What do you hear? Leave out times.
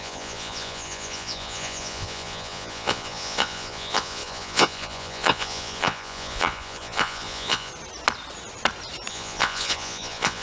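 Carving axe chopping a wooden spoon blank held on a tree stump.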